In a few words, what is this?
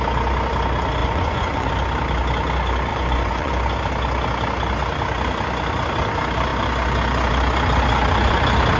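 truck engine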